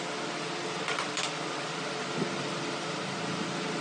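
Steady background hum with a sharp knock at the start and two quick knocks about half a second in, from a hammer and tools being handled at a wooden bench.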